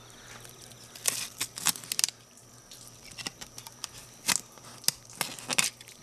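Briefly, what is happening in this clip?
Fillet knife slicing a bighead carp fillet off the rib cage, with scattered sharp clicks and crackles as the blade cuts over and through the bones.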